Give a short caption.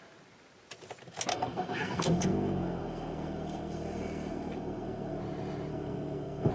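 A few faint clicks.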